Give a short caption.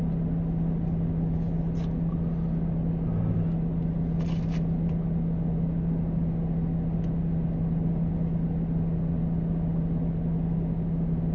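A steady low hum inside a car cabin, one unchanging tone with a faint rumble under it, and a few faint clicks and small knocks here and there.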